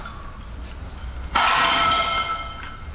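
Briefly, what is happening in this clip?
Scattered metallic clinks and taps of tools on engine parts during teardown of an engine's bottom end, over a steady low hum.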